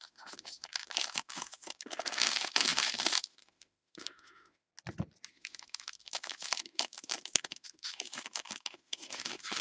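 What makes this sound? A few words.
foil wrapper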